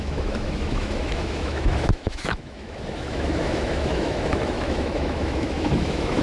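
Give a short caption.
Fast creek water rushing steadily past a canoe running a riffle.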